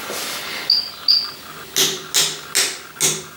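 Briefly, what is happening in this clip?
FAG IM 7001 dosimeter sounding its count signal.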